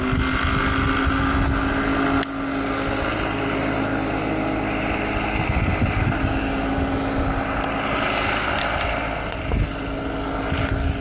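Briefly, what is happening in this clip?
Engine and propeller of a powered hang glider (ultralight trike) droning as it flies overhead.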